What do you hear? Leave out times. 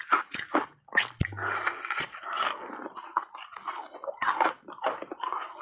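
Close-miked crunching and chewing of reshaped ice coated in matcha powder: dense, rapid crackling bites, broken by two brief pauses.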